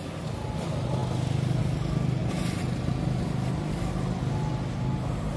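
Steady low engine hum, like a vehicle running.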